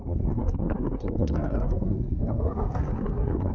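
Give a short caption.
Wind buffeting the microphone with a steady low rumble, over water sloshing and swirling as hands dig through the sandy bottom of shallow water for clams.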